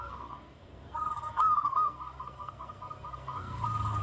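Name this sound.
zebra dove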